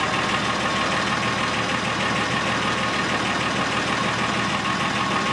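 120-horsepower Ford Lehman six-cylinder marine diesel running steadily at idle, heard through the open engine hatch, with a fast even clatter.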